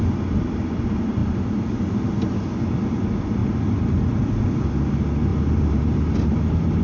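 Road and engine noise heard from inside a moving car: a steady low rumble of tyres and engine, settling into a steadier low engine hum from about four and a half seconds in.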